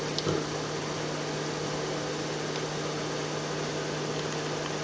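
Steady electrical hum with a low tone and a few fainter higher tones above it, with one brief soft click about half a second in.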